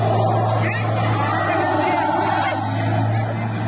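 An SUV's engine running under load at a steady pitch as it is pushed through deep mud, its wheels working to get out of a bogged-down rut. The voices of the people pushing are heard over it.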